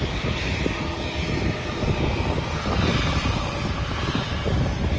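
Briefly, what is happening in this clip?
Airbus A320 jet engines running with a steady rumble as the airliner moves along the runway.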